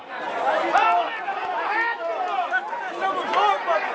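Several voices chattering at once, with no clear words.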